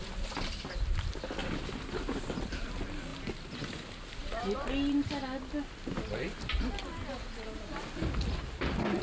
audresseles, markttag, stände und wind
markttag am morgen, diverse stände, passanten und winde
fieldrecordings international:
social ambiences, topographic fieldrecordings